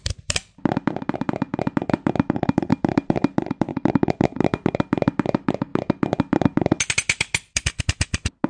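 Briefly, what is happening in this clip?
Close-miked ASMR trigger sounds, mostly clicks.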